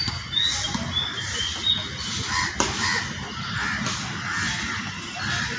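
Birds calling in the background: repeated rough calls throughout, a few short high chirps near the start, and one sharp knock about two and a half seconds in.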